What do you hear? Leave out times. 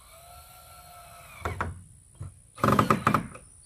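Power drill driving a screw into the door frame.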